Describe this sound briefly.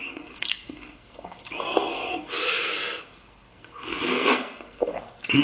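A few wet slurps of hot soup broth sipped from a plastic ladle, with the ladle clicking and scraping against a metal pan between sips.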